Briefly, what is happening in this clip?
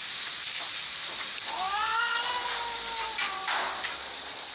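Cats yowling while mating.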